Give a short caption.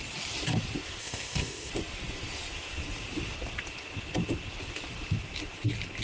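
Leupold quick-release scope rings clicking and knocking, metal on metal, as the scope is set onto the rifle's two-piece QR base.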